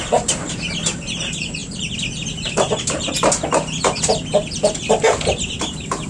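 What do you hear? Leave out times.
Chickens clucking and chicks peeping continuously in a flock, with many short sharp taps scattered throughout.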